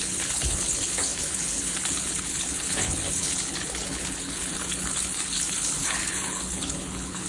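Butter sizzling steadily in a hot cast iron skillet around a ribeye steak, a continuous hiss of frying.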